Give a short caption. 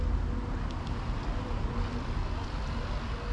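Road traffic: a steady low vehicle rumble with a faint engine hum and a few light high ticks.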